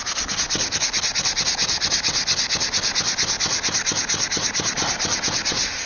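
Abrasive sanding sponge scrubbed back and forth along a kettlebell's painted metal handle in rapid, even strokes, scouring the clear coat off down to bare metal. The scrubbing stops abruptly at the end.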